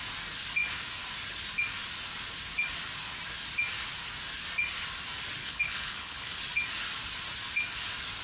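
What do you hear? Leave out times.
Two wire drum brushes swept in continuous circles on a practice pad, a steady hiss that swells slightly with each stroke.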